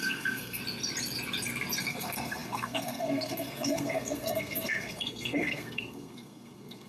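Water poured from a beaker into a glass flask, a faint trickling and splashing that stops about five and a half seconds in.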